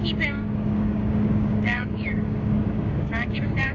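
Steady engine and road drone inside the cab of a moving truck, with a constant low hum. Short snatches of a woman's voice come over it.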